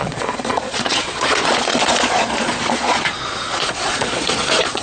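Paper and card being handled by hand: irregular rustling with small clicks and taps as a paper envelope is taken out and held up.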